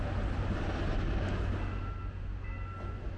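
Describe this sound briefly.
Passenger train running past close by on the tracks: a steady rolling rumble of wheels on rail with faint, regularly repeating high squeaks or clicks from the running gear.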